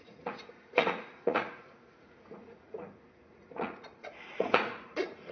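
Irregular metallic clinks and knocks as the steel housing and clamp ring of a truck spring park-brake chamber are handled and fitted by hand onto its new diaphragm.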